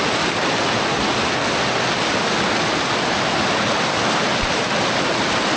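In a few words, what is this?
floodwater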